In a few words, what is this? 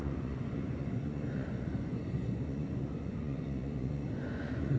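dog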